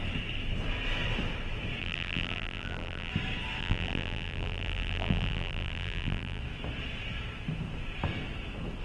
Museen Dahlem, Berlin, Germany - steps hearer
Berlin, Deutschland, European Union, 19 May 2013, ~16:00